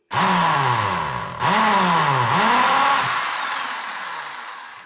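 Electric drill with a 3 mm bit boring a hole through a thin metal bracket into a wooden backing block. The motor's pitch sags as the bit bites and picks up again twice, then slows and fades out near the end as the hole is finished.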